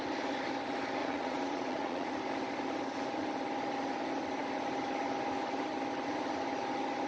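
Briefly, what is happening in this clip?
Paint-shop machinery running with a constant hum, under the steady hiss of a compressed-air gravity-feed spray gun laying down automotive basecoat.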